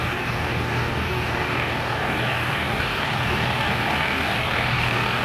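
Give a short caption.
Farm tractors driving past one after another, their engines running with a steady low drone.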